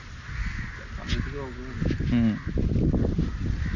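Wind buffeting the microphone in a low rumble, with two short calls about a second and two seconds in.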